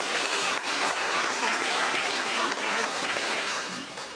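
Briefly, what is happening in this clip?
Audience applauding.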